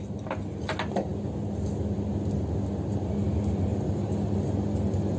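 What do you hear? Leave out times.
A metal spoon clinks now and then against a ceramic bowl, in a few short clusters, as minced filling is scooped out and pressed into hollowed melon rings. A steady low hum runs underneath.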